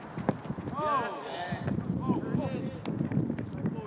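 Footballers shouting to each other during a passing drill on a grass training pitch, with sharp thuds of footballs being kicked.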